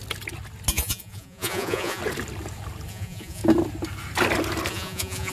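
Peeled papaya pieces being swished by hand in a bucket of water and lifted out onto a steel plate: water splashing and dripping, with a few clinks and knocks on the plate, the loudest about three and a half seconds in.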